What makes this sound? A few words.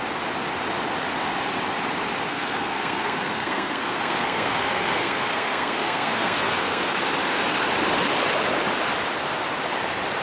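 ocean waves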